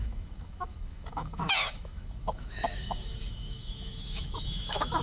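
Domestic hens clucking in short, scattered calls, with one louder, harsher call about one and a half seconds in and a quick run of clucks near the end.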